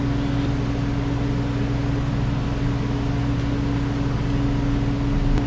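A steady low mechanical hum with no change in pitch, and a single short click near the end.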